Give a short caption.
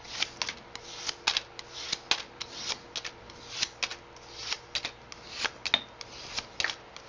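Tarot cards being handled.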